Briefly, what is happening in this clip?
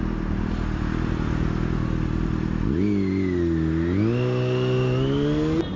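Motorcycle engine heard from the bike, revving up and dropping back in pitch several times as it pulls away and slows in stop-and-go traffic.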